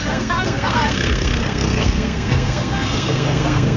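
Several people talking, with a steady low engine rumble underneath that grows stronger about halfway through.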